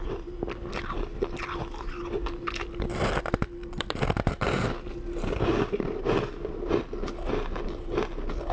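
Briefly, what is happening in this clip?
Biting into and chewing a slab of fluffy, snow-like frozen ice: dense close-up crunching and crackling.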